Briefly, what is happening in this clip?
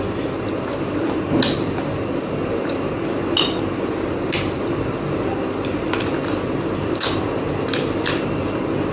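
Small baked-clay pot pieces being bitten and crunched between the teeth.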